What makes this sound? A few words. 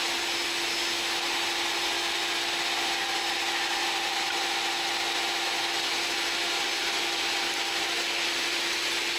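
room tone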